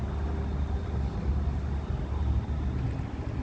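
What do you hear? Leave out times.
Battery-electric single-deck bus moving off and driving away: a steady low rumble with a faint steady hum over it.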